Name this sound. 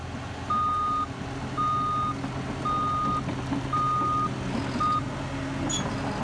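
bulldozer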